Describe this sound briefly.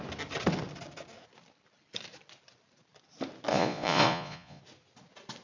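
Bajaj Dominar 400 motorcycle seat being set back on the frame and pressed down: rubbing and shuffling of the seat against the bodywork.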